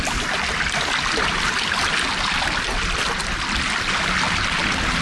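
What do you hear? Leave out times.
Lake water lapping and splashing in a steady wash of small splashes.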